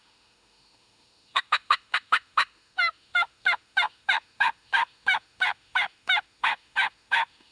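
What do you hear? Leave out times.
Turkey call worked by a hunter.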